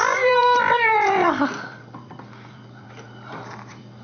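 A baby's high-pitched squeal, under two seconds long, wavering and then falling in pitch at the end.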